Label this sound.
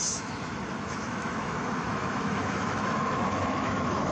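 vehicle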